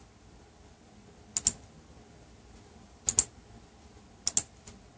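Computer mouse button clicked three times, each a quick pair of clicks, roughly a second and a half apart, with one faint extra click near the end.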